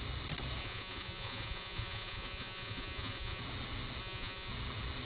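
Steady background hiss from the recording microphone, with two quick sharp clicks about half a second in.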